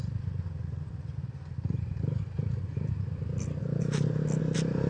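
Motorcycle engine running with a steady low rumble; its tone firms up and grows a little stronger about three and a half seconds in. A few short sharp ticks come near the end.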